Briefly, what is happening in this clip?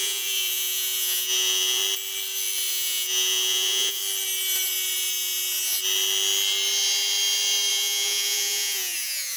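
Ryobi EHT150 corded rotary tool running at speed with a small cut-off disc, grinding through the thin nickel strips on an 18650 battery pack. A steady high whine dips slightly in pitch now and then under the load of cutting.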